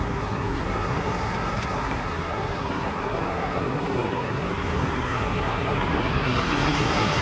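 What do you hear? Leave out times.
Tractor diesel engine running steadily.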